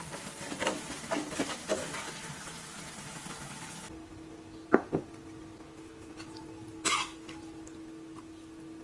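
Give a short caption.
Sambal of chilies and shallots sizzling as it cooks down in a frying pan.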